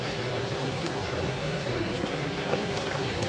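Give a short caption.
Tracked skid steer's diesel engine running at a steady speed as it pushes a road-grader attachment, with dirt, rocks and brush scraping and crackling against the blade throughout.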